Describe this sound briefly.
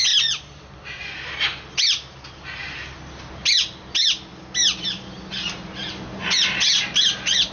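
Parrots squawking.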